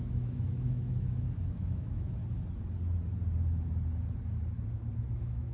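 A motor vehicle engine running steadily: a low rumble with a deep hum that drops slightly in pitch about one and a half seconds in.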